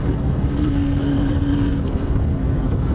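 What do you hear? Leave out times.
Yamaha RD 350's two-stroke parallel-twin engine running under way.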